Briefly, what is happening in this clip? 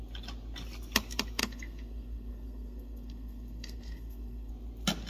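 Scattered light clicks and taps of an eyeshadow palette and makeup brush being handled.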